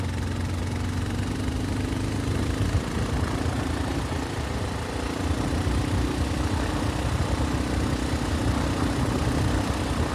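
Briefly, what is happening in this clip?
Single-cylinder engine of a Bajaj Pulsar 220F motorcycle running steadily under way over rushing wind noise, its note dipping briefly a few times as the throttle changes.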